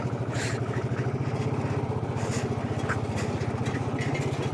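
Single-cylinder motorcycle engine running at low, steady revs with an even, rapid pulsing beat.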